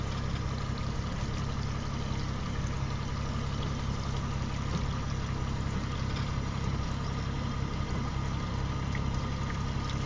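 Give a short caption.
Honda outboard motor running steadily at trolling speed, an even low hum, with water washing along the boat's hull.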